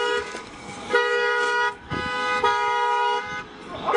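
Parked car's alarm sounding its horn in repeated steady honks, each about three-quarters of a second long and coming roughly every one and a half seconds, about four in all.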